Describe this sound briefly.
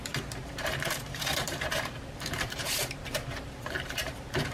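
Chopsticks clicking and clattering against dishes in several short bursts of rapid clicks, as pieces of air-fried chicken tempura are picked up and set down on a plate.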